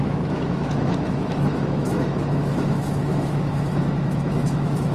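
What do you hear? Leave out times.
Inside a KiHa 54 diesel railcar under way: the diesel engine drones under power.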